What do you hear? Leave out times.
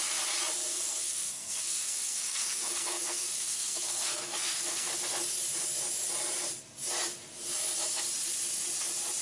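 Loud hiss of compressed air blowing coolant and chips off a freshly drilled workpiece on a multi-spindle drilling machine.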